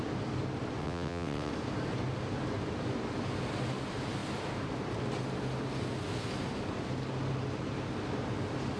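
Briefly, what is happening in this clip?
Tea withering-trough fans blowing air through the heaped fresh leaves: a steady loud rush of air over a low machine hum, with faint leaf rustling from the leaves being tossed by hand.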